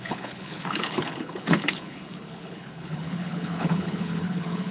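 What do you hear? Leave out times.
John Deere hydraulic excavator's diesel engine running, with a few sharp cracks and knocks of wood breaking and debris falling as its bucket tears into the building.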